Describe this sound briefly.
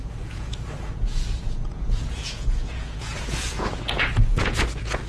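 Handling noise.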